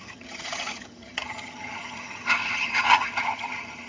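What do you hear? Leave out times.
Freshly restrung pull-string talking mechanism of a vintage G.I. Joe Talking Action Marine on test.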